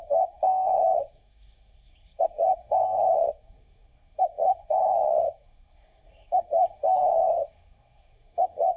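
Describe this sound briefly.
Spotted dove cooing.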